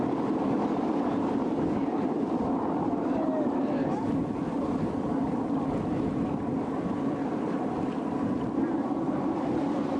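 Motor ship Oldenburg's diesel engine running steadily underway, a loud even drone, with the rush of the bow wave along the hull and wind on the microphone.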